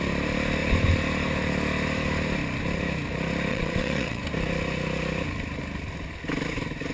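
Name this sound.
dirt bike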